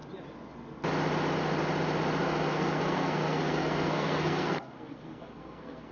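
Test-site warning horn: one loud, steady, low tone that starts abruptly about half a second in and cuts off abruptly nearly four seconds later.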